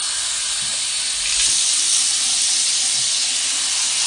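Bathroom sink faucet running with a steady hiss, getting a little louder about one and a half seconds in.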